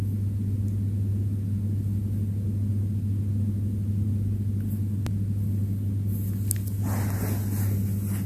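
A steady low hum, with a brief rustle about six and a half seconds in.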